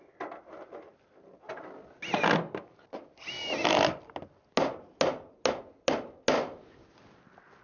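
Sheet-metal roof flashing being handled and pushed into place, rattling and scraping with a brief squeal. Then five quick, evenly spaced hammer blows, a little under half a second apart.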